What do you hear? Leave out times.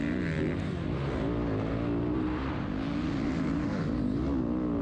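Yamaha YZ250F's 250 cc four-stroke single-cylinder engine revving hard, its pitch rising and falling constantly with throttle and gear changes as the bike races around a dirt motocross track.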